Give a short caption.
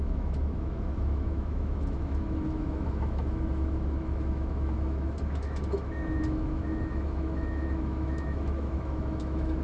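Heavy vehicle engine running steadily, heard from inside the cab as a low rumble.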